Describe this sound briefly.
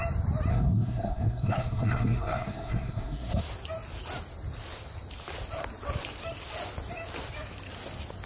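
Hounds giving voice in a steady run of barks while running a rabbit.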